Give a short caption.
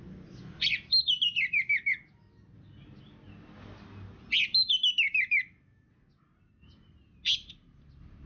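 Orange-headed thrush singing loud, short phrases of rapid notes. The first two phrases run downward in pitch.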